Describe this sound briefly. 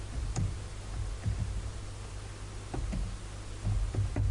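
Computer keyboard keystrokes: a handful of irregular, scattered clicks over a steady low hum.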